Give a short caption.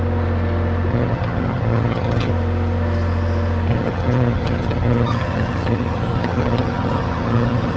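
Massey Ferguson MF30E tractor's Perkins diesel engine running steadily at a fixed speed while it powers the backhoe.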